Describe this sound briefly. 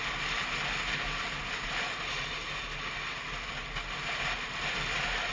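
Steady wind rush on a camera riding on a Yamaha WR125 motorcycle at road speed, with the bike's engine running underneath.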